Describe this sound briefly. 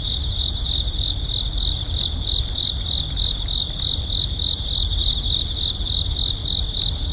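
Chorus of autumn insects singing: steady high-pitched chirping from several insects at once, pulsing rapidly without a break.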